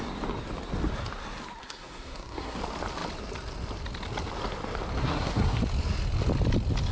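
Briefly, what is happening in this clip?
Wind buffeting the microphone, with mountain bike tyres rumbling and the bike rattling over a dirt trail.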